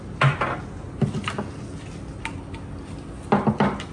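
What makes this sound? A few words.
mixing bowl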